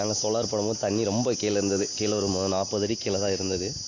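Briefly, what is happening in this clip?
A steady high-pitched insect chorus, with a person talking over it.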